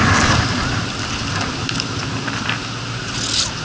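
Magnet-fishing rope being worked by hand, scraping as it runs over the dock's edge, with a few light clicks.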